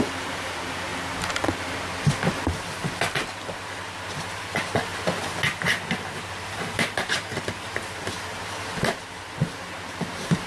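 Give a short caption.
Irregular taps, knocks and scratches of a cat's paws and claws against a cardboard box as it swats from inside, some in quick clusters, over a steady background hiss and hum.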